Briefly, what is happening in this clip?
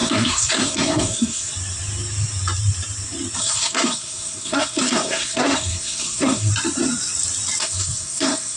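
Kitchen utensils clinking and tapping against pans or plates while finished potato pakoras are handled: a dozen or more sharp, irregularly spaced strikes over a faint steady hiss.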